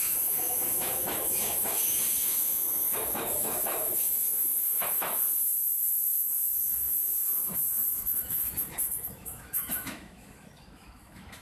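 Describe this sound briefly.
R160 subway train with Siemens propulsion accelerating away from the platform.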